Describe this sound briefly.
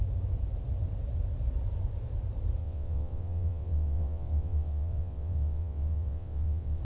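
Deep, steady low rumble with a fainter hiss above it, a composed sound-design drone evoking a volcanic eruption.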